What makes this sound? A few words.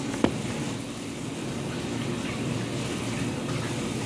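faucet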